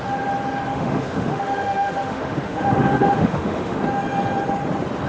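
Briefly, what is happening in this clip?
Ship and tugboat engines droning across the water, with a high whine that comes and goes.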